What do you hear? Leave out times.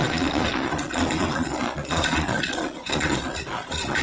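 Beko front-loading washing machine tumbling its drum in a sudsy rinse: a steady motor hum with water and suds sloshing and many small knocks of wet clothes turning over.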